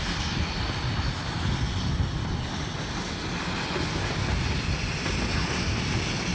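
Steam locomotive A 428 working hard up a grade with a train of carriages, a dense rumbling of exhaust and running gear that grows louder as it nears and passes.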